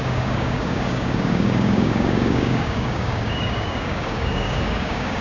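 Motorway traffic noise with a heavy truck's engine running. From about halfway through, a short high warning beep repeats roughly once a second.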